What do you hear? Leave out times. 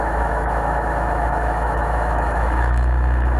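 Jet boat running at speed up a river, its engine droning steadily under rushing water and hull noise.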